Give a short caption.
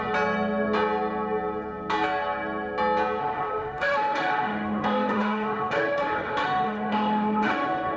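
Church bells pealing.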